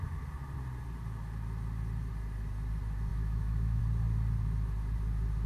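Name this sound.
car exhaust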